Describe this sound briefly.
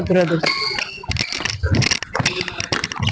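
Players' voices and calls on an indoor badminton court during a rally.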